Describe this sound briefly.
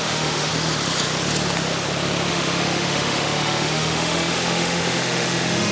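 Outboard motor of a PVC water-jet boat running a river rapid. Its pitch repeatedly drops and climbs again as the throttle is eased and reopened, over the steady rush of white water.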